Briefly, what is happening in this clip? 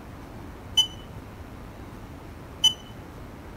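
XWYWX XF4A arc fusion splicer giving three short high beeps as its touchscreen menu is tapped.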